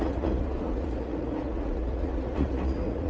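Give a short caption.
Watarase Keikoku Railway's one-car diesel railcar running along the line: a steady rumble of wheels and engine, with a few louder knocks along the way.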